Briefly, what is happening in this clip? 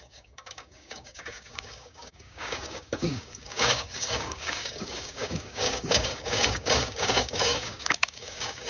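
Irregular scraping and rubbing strokes on a BMW E46 exhaust pipe's sleeve joint as old, hardened exhaust paste is scraped off.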